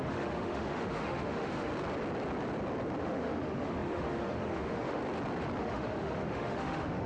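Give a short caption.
Loud, steady wind buffeting the phone's microphone, mixed with the wash of breaking surf.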